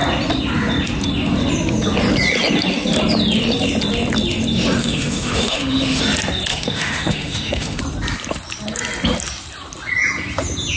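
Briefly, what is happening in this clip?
Crows cawing and small birds chirping, faint.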